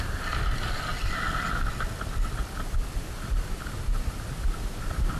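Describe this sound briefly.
Wind rumbling on the microphone.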